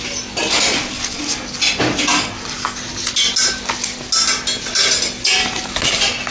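Paper rustling as comic book pages are handled and flipped, in irregular bursts, with a sharp click about five and a half seconds in.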